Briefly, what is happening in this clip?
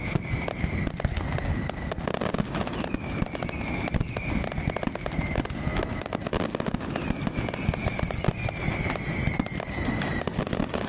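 Fireworks display: a dense, unbroken barrage of rapid bangs and crackles.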